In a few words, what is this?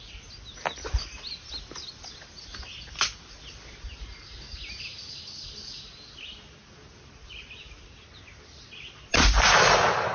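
revolver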